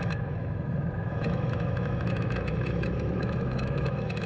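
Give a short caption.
Motorcycle engine running under the rider.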